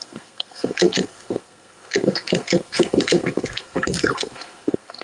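A person chewing a bite of dried mango folded around ground mushrooms, close to the microphone: a run of short, irregular mouth clicks, densest from about two seconds in until near the end.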